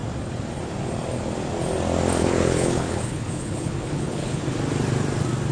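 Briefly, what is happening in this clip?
Street traffic of motor scooters and cars running past, with a steady engine hum underneath.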